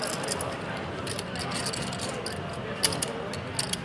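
Poker chips clicking faintly and irregularly as players handle their stacks at the table, over a low murmur of room noise.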